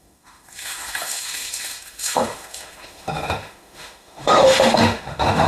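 A thick milk-and-sour-cream sauce pouring from a ceramic bowl onto food in a pot, a steady wet pour starting about half a second in. It is followed by clinks and scrapes as the spoon and the tipped bowl knock against the bowl and the pot's rim, loudest about four and a half seconds in.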